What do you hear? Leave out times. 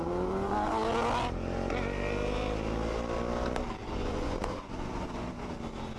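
Bajaj Dominar 400's single-cylinder engine heard from the rider's seat at road speed, its pitch climbing and falling several times as the rider accelerates and shifts.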